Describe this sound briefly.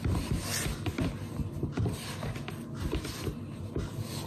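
Pandesal bread dough being kneaded by hand on a floured wooden chopping board: soft, irregular thuds and rubbing as the dough is folded and pushed against the board.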